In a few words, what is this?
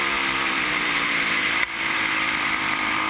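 ATV engine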